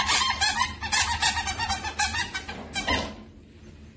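A rapid run of sharp, high squeaks in quick bursts lasting about three seconds, then stopping abruptly.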